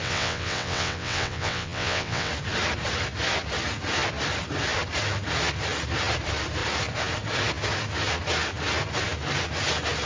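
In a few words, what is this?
scrub brush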